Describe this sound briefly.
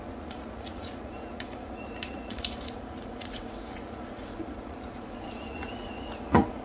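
Blue painter's tape being pulled off the roll, torn and pressed around a wooden furniture leg: faint crackles and rips.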